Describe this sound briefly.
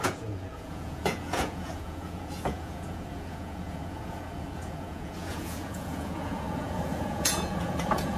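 Kitchen clatter.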